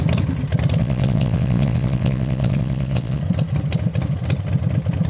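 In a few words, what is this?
motorcycle engine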